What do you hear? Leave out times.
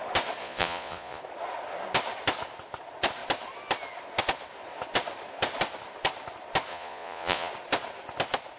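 Consumer aerial fireworks firing in rapid succession.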